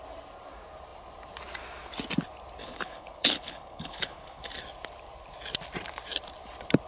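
Small metal hand trowel scraping and digging through gritty soil and small stones, a run of short scratchy scrapes beginning about one and a half seconds in.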